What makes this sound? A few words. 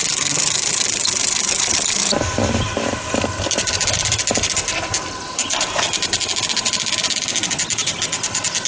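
fishing reel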